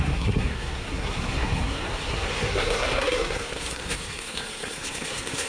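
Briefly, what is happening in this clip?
Mountain bike descending a rough trail: tyres running over dirt and loose stones, with many sharp clicks and rattles from the bike over bumps and a low rumble of wind on the microphone.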